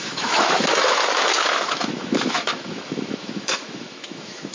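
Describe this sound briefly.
Metal hand tools and sockets clinking and clattering as they are rummaged through in a toolbox.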